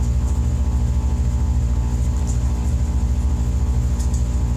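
A steady low hum with a fast, even pulsing, under faint scratches of a pencil writing on a paper pad.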